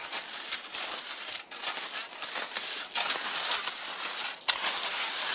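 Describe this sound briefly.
Peltonen Metsä Step forest skis sliding and scraping over snow, stride after stride, with short clicks and crunches early on that fade as the skier moves off.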